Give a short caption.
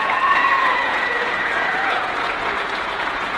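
Audience applauding.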